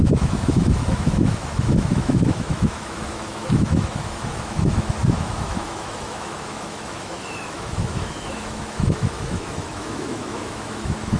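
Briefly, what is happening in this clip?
Wind buffeting the camera's microphone in irregular low rumbling gusts.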